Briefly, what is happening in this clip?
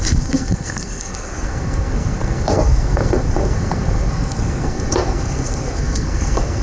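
Light clicks and knocks from handling metal bike hardware during assembly.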